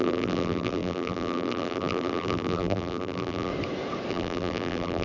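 Fishing reel being cranked to bring in a hooked fish, with a light tick about two to three times a second, over the steady wash of surf and wind on the microphone.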